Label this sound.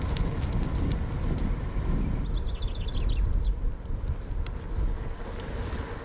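siren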